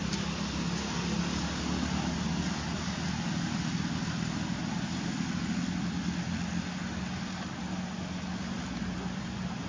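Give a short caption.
Steady low engine-like drone under a constant hiss.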